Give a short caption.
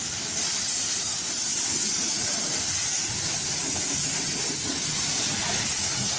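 Garden hose spray nozzle hissing steadily as a fan of water hits a car's body, rinsing the car down after shampooing.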